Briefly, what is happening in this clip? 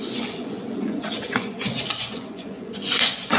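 Sheets of paper rustling as they are handled and shuffled close to a desk microphone.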